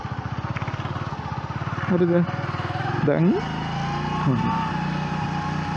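Small motorcycle engine running at low revs with a fast, even pulse, then pulling smoother with a rising whine as the bike picks up speed on the throttle.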